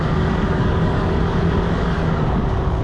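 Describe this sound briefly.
Motorcycle ride in traffic: the bike's engine running at a steady pitch under continuous wind and road noise.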